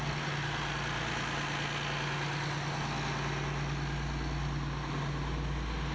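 Cummins QSC marine diesel, a straight-six, running steadily at idle, heard loud and close with a strong low hum.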